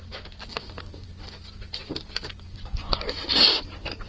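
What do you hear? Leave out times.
Close-miked eating sounds: scattered wet mouth clicks and smacks from chewing soft mango crepe cake.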